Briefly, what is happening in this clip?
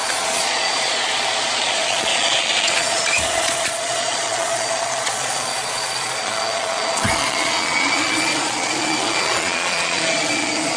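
Hart vacuum cleaner running steadily while it is pushed back and forth over carpet.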